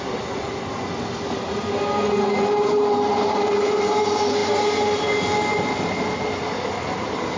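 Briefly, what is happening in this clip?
Old EMU electric local train running along the track, its traction motors whining in several steady tones that rise slowly in pitch as it gathers speed, over the rumble of its wheels on the rails.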